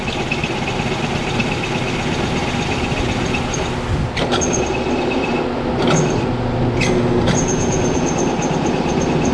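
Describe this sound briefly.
12-speed bench drill press running, its dull bit pressed hard through a metal bar: a steady motor hum with an on-and-off high squeal from the cutting.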